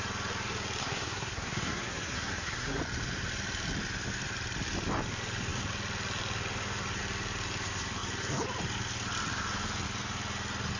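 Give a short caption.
A 7 hp single-cylinder petrol engine on an MTZ walk-behind tractor runs steadily under load as the machine drives in third gear, pushing snow with its front blade. There are a few brief louder surges along the way.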